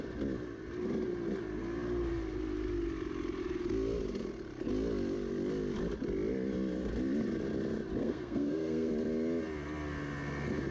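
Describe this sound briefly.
KTM dirt bike engine under way, its pitch rising and falling again and again as the throttle is opened and closed.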